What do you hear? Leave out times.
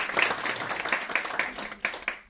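Audience applause: many people clapping, starting abruptly.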